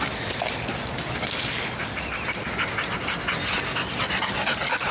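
A dog panting faintly, with small scattered clicks.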